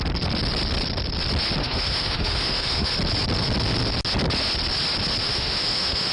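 Loud, steady wind buffeting the microphone on a moving motorbike, with a brief dip about four seconds in.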